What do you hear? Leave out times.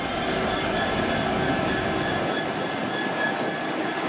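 Class 66 diesel-electric locomotive passing, its two-stroke V12 diesel running steadily and its wheels rumbling over the rails.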